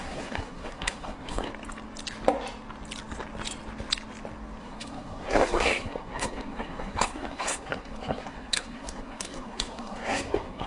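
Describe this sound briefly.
Close-miked eating sounds: a person biting into and chewing pan-fried buns, with many short wet mouth clicks and now and then a louder bite or crunch. A faint steady hum runs underneath.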